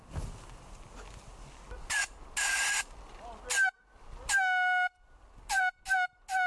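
Handheld air horn blown as a bear deterrent, in a series of blasts at one steady pitch. There is a hissing sputter about two and a half seconds in, a longer blast about four and a half seconds in, and a quick run of short toots near the end.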